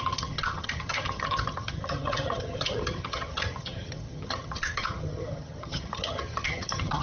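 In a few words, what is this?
paint stirring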